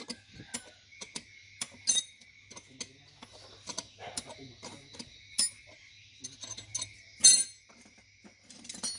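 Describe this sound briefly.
Metal tools and alternator parts clinking and tapping irregularly on a workbench, with a few sharper knocks, over a steady low hum.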